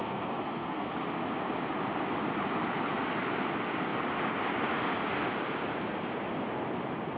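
Sea surf breaking and washing on the shore, with wind on the microphone: a steady rushing noise.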